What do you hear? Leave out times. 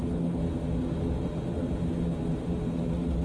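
Cabin sound of an ATR 72-600's turboprop engine and propeller running at low power while the aircraft taxis: a steady, even drone with a strong low hum.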